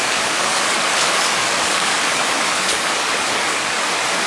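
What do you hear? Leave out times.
Heavy rain falling steadily: an unbroken hiss of downpour with a few sharper drop ticks here and there.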